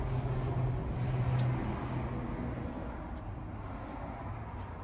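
A motor vehicle's engine running with a steady low hum under a rushing noise, a little louder in the first second or so and then easing slightly.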